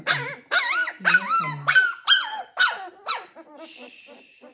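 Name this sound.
puppy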